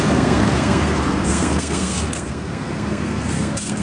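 Compressed air hissing in short bursts from an air hose chuck as a motorcycle tyre is inflated, over steady street traffic noise.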